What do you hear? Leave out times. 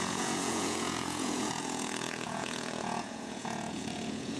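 Several racing go-kart engines running hard as the karts pass on the track, a buzzing engine note that rises and falls in pitch.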